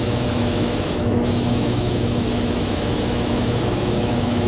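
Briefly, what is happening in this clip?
Gravity-feed compressed-air spray gun hissing as it sprays clear coat onto a car's side panels.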